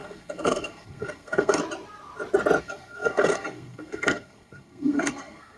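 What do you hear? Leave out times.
Large tailor's scissors snipping through fabric and its stiff interfacing as the seam allowance is trimmed.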